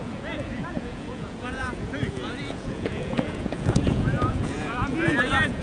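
Football players shouting and calling to each other during play, with wind rumbling on the microphone. A single sharp knock sounds just after the start, and the calls grow louder in the last second or two.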